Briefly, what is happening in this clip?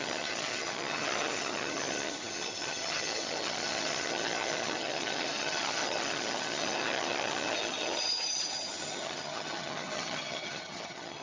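Loaded autorack freight cars rolling past at speed: a steady, loud rumble and rattle of steel wheels on rail, with thin high-pitched wheel squeals coming and going.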